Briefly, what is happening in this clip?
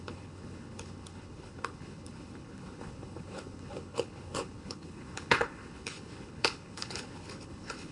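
Light scratching and scattered sharp clicks and taps of a craft knife slitting paper and of paper cutouts being handled on a journal page.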